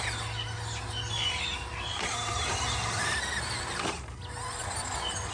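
Electric motor and gearbox of an RC Toyota Land Cruiser crawler whining steadily as it crawls slowly through sand. A single sharp click comes about two seconds in.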